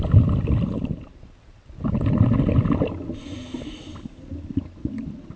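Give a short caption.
A scuba diver breathing through an open-circuit regulator underwater.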